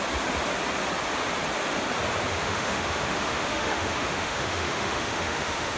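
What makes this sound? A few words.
running water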